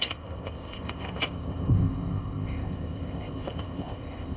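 A few light clicks of needle-nose pliers and metal spade connectors being handled among air-conditioner wiring, over a steady low hum that stops about three and a half seconds in.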